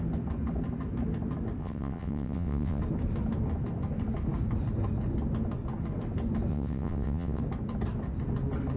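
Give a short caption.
Inside the cab of an ET22 six-axle electric freight locomotive under way: a steady low hum from the locomotive's machinery over the rumble of wheels on rail, with the odd faint click as it runs over the points.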